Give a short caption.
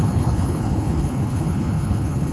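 Johnson Controls gas furnace running on a trial for heat.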